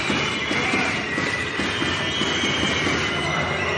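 Basketball arena during live play: steady crowd noise with high, wavering squeaks of sneakers on the hardwood court.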